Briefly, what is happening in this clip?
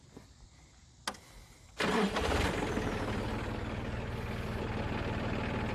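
Water from a garden hose running into a plastic sprayer tank.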